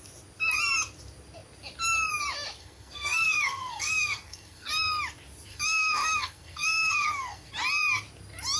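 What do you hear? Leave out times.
A litter of two-week-old kittens mewing over and over.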